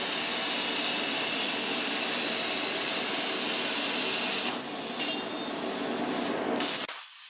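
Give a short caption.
Hypertherm Powermax 45 plasma torch on a CNC table cutting steel plate: a loud, steady hiss of the arc and air jet.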